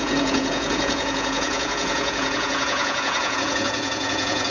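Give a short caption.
A few light clicks.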